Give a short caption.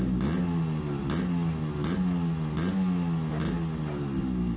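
Yamaha RX135 two-stroke single-cylinder motorcycle engine running with repeated quick throttle blips, its beat rising and falling again and again, with sharp cracks between the revs.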